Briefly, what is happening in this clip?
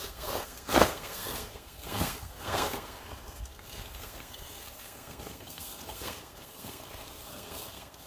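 Camping gear being handled while a hammock camp is set up: rustling fabric and straps with scattered clicks and knocks.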